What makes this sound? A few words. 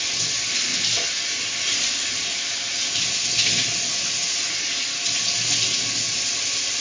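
rushing noise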